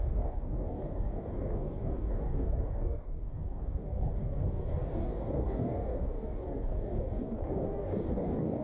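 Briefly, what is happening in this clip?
Steady rushing noise of wind and water, heaviest in the low end, with wind buffeting the microphone.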